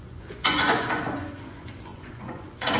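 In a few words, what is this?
metal knock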